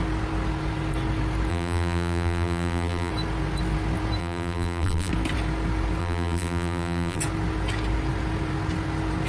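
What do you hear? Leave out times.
Small sharp clicks and light metal clinks, about a dozen scattered through, from a soldering iron and metal tabs touching the tops of lithium-ion battery cells as the tabs are soldered on and handled. They sit over a steady low hum.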